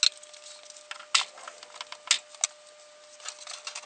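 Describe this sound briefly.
Scattered clicks, taps and clatter of tools and metal signs being handled and hung on a plywood shop wall.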